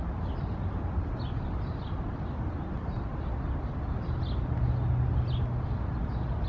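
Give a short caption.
Outdoor ambience: small birds chirping over and over in short high notes above a steady low background rumble.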